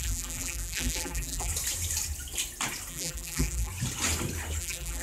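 Wet plaster being smeared and patted by hand onto a plaster dome mould: irregular wet slaps and scrapes, over a low steady hum.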